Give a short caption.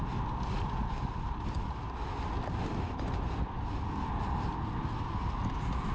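Steady wind rumble on a GoPro Hero 8's microphone while riding a bicycle, with steady tyre and road noise under it.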